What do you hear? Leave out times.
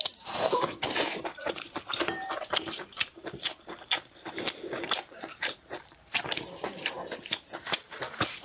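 Close-miked eating sounds: a woman biting and chewing braised meat off the bone, a dense, irregular run of mouth clicks and smacks.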